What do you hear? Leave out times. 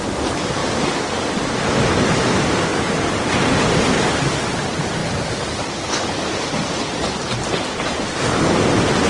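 Ocean waves breaking on the shore.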